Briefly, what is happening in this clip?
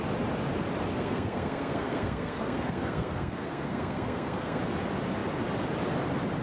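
Ocean surf breaking and washing up the beach in a continuous rushing wash that swells and eases, with wind buffeting the microphone.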